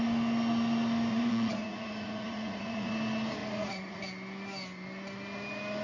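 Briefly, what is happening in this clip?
Electric juicer motor running with a steady whine as juice pours from its spout.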